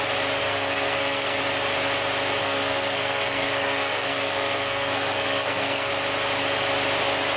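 A mechanical Nipkow-disk telecine running, with its Bauer P5 16mm film projector and spinning scanning disk. It makes a continuous whirring hiss with a steady hum under it.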